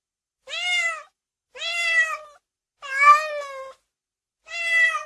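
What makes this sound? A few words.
cat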